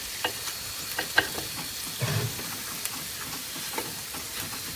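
Chicken drumsticks faintly sizzling in butter on a hot oven baking tray, with a few light clicks and a soft bump as metal tongs turn the pieces over.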